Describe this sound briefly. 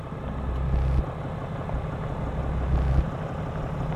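Pickup truck driving while towing a bass boat on its trailer: a steady low engine rumble with tyre noise, growing louder.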